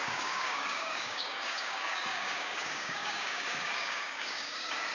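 Sounds of an indoor ball game: a ball thumping on a hard floor about once a second and short high squeaks over a steady crowd hubbub.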